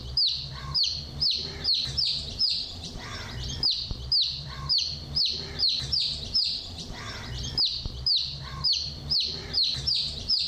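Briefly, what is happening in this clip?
Baby chicks peeping.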